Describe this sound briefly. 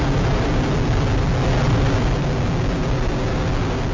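Delta IV Heavy rocket's three RS-68A engines firing during ascent: a steady, low, rumbling noise with no break.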